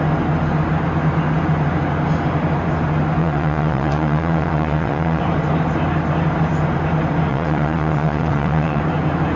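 Steady cabin noise of a Boeing 737-700 in cruise, heard from inside the cabin: a constant rush of airflow over the fuselage and the drone of its CFM56-7B engines, with a strong, even low hum.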